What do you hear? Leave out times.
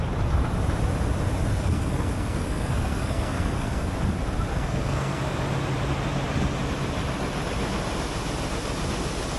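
Semi truck engine running with a steady low drone and a few rattling clicks.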